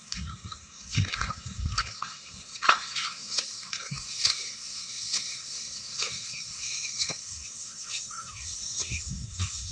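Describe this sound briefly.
Dry, flattened rice stalks rustling and crackling in irregular clicks as they are gathered and pulled by hand, with wet squelches from the waterlogged paddy mud underfoot and occasional low thuds.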